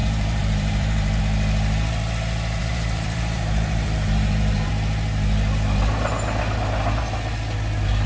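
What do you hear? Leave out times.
Crawler bulldozer's diesel engine running steadily, with its note shifting a few times as the load changes.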